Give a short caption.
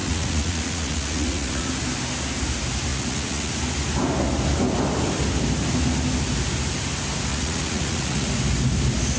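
Simulated flash flood: a loud, steady rush of muddy water pouring down an artificial slot canyon behind glass, with a deep rumble underneath.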